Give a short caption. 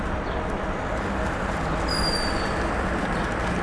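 Steady low rumble of city street traffic.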